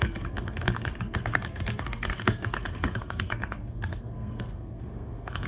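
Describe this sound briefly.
Fast continuous typing on a Keydous NJ68 mechanical keyboard with foam-dampened case, lubed Kailh Box Red linear switches and Akko Chicago PBT double-shot keycaps, the keystrokes running together with short pauses now and then.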